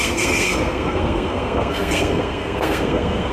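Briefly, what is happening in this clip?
SNCF Z50000 Francilien electric train pulling away, its traction motors whining and rising in pitch as it gathers speed.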